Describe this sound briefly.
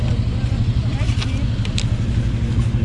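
A steady low engine hum runs under faint background chatter of people talking. A few light clicks and rustles come from paper record sleeves being flipped through by hand.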